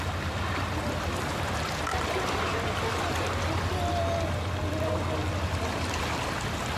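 Calm sea water lapping and trickling among shallow rocks at the shoreline, a steady gentle wash, with one small click about one and a half seconds in.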